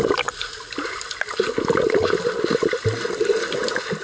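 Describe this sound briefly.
Muffled rushing and gurgling of water heard through an underwater camera, swelling and fading in irregular surges.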